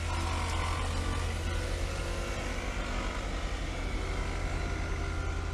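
Electric arc welding on a steel shoring brace, a steady crackling hiss, over the steady low hum of a diesel engine running.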